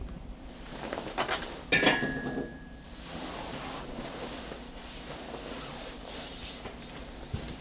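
Rustling and handling noise with one sharp metallic clink about two seconds in that rings on briefly as a thin tone, then softer shuffling toward the end.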